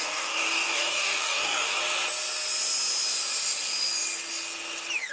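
Compound miter saw with a carbide-tooth blade spinning up with a rising whine and running at full speed, then cutting through an aluminum LED extrusion and its plastic cover on a wood backer, louder and hissier for about three seconds while the blade is in the metal. Near the end the motor is released and the whine falls as the blade spins down.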